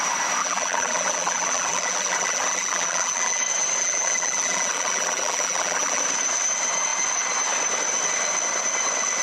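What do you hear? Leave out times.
Erickson Air Crane (Sikorsky S-64 Skycrane) twin-turbine heavy-lift helicopter hovering low over water: steady rotor and turbine noise with a high-pitched turbine whine.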